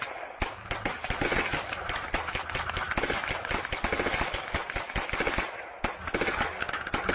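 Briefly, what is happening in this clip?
Sustained rapid gunfire aimed at a steel armoured shield, shots coming in dense overlapping strings.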